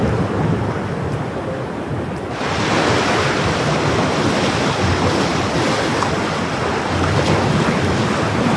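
Sea surf rushing on the shore with wind on the microphone, an even roar that grows louder and brighter about two and a half seconds in.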